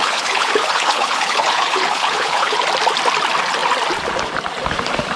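Small rocky stream running fast over stones close by, a steady rush of shallow riffle water.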